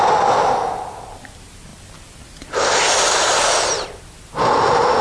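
A man taking slow, deep, audible breaths while holding a weighted side neck stretch: three long breaths, each about a second and a half, with short pauses between them. This is deliberate paced breathing, counted through the held stretch.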